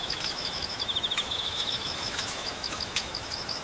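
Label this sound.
insect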